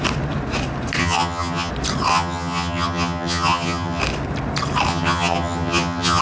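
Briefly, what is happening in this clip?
Crunchy buckwheat ice chunks being bitten and chewed.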